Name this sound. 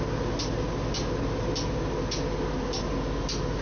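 ticking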